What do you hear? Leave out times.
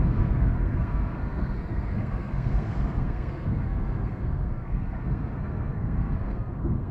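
Hurricane storm noise: a steady low rumble of wind buffeting the microphone over rough, choppy storm-surge water.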